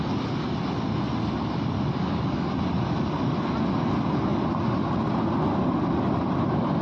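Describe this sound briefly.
A muddy mountain river in flood, its water rushing loud and steady.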